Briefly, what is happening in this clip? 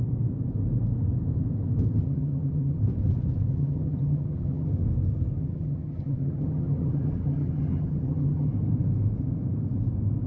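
Steady low rumble of tyre and engine noise inside the cabin of a Honda Element cruising on a highway.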